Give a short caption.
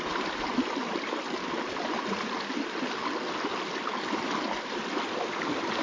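A small river's current rushing and churning around fallen logs: a steady flowing sound.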